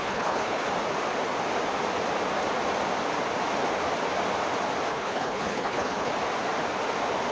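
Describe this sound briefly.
Torrential rain pouring steadily onto standing floodwater, a constant even hiss that never lets up.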